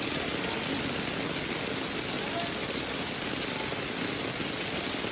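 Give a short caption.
Heavy rain pouring onto a wet paved street, a steady even hiss.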